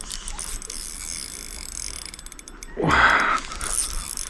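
Banax Hades Pro 2500DH spinning reel clicking and ratcheting while a hooked fish is played on the line. A short, louder rushing noise comes about three seconds in.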